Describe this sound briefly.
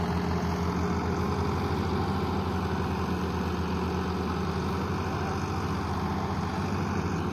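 Diesel engines of a tractor and a combine harvester running steadily under heavy load in a tug-of-war pull, the tractor's engine labouring.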